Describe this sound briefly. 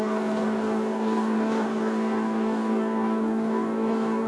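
Hillclimb race car's engine heard from inside the cockpit, pulling hard at high revs with the pitch held high and creeping upward.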